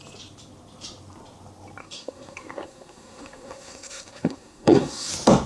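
A man drinking from a glass: faint gulps and small handling clicks, then the glass set down and three loud thumps on the wooden table over the last two seconds.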